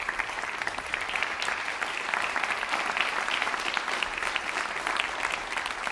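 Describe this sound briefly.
Audience applauding.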